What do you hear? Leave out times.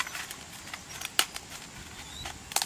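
Handling sounds of bait preparation: a plastic bottle crinkling as bait is shaken out of it, and a steel plate scraping and clinking as the bait is mixed by hand, in irregular bursts.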